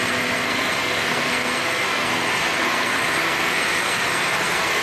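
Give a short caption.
Mitsubishi S12R-MPTA V12 turbocharged marine diesel engine running steadily on a test run after a complete overhaul, heard close up in the engine room.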